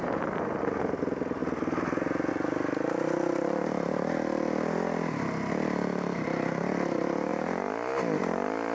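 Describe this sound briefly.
Dirt bike engine running and revving up and down as the bike rides a bumpy dirt trail, with clattering and scraping from the bike.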